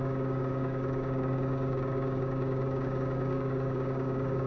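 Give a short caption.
Tractor diesel engine running steadily, heard from inside the cab as an even, strongly pitched hum.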